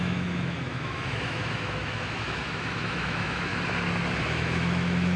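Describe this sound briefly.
A vehicle's engine hums steadily under a loud rushing of wind and water as it drives through floodwater in heavy rain.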